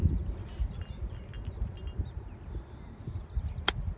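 Wind rumbling on the microphone, with one sharp click near the end as a golf club strikes the ball on a 50-yard pitch shot.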